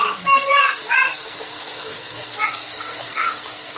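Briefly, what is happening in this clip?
Parippuvada (lentil fritter) batter dropped into hot oil in an iron kadai.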